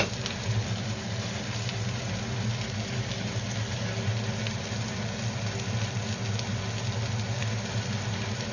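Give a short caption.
Capelin pan-frying in oil.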